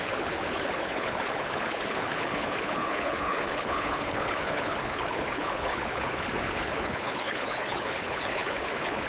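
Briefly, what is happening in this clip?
Shallow brook flowing over a rocky bed, a steady, even rush of running water.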